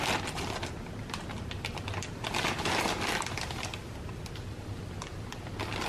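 Plastic bags and an empty plastic water bottle crinkling and crackling as they are handled: soft, irregular small clicks and rustles.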